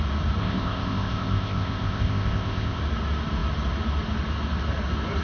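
Passenger train running through a station, heard from inside the carriage: a steady low rumble with no breaks or separate knocks.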